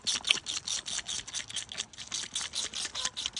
Soundscapes > Nature
Charlie Chaplin the sheep , sucking on a bottle feeding 03/12/2023
Charlie Chaplin the sheep , sucking on a bottle feeding
baby-sheep, bottle-feeding